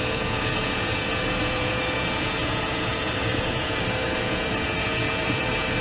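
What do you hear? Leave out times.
Hair dryer blowing steadily, drying a fresh coat of pink paint on a crankbait, with the steady hum of an exhaust fan underneath.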